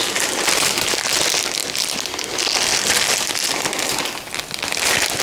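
Clear plastic foil wrapped around a potted plant crinkling and rustling as it is handled, with many small crackles and a brief lull near the end.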